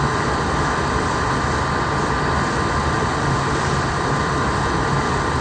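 Steady background noise: an even hiss with a faint steady high hum, and no distinct events.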